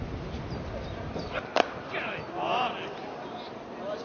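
A single sharp crack of a cricket bat striking the ball, about two seconds in, over faint open-field ambience; faint distant shouts follow.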